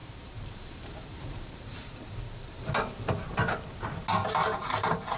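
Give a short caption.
Screwdriver and small metal clips clicking and tapping against the steel oven cavity as the clips holding the thermostat capillary are screwed into place. The clicks come irregularly.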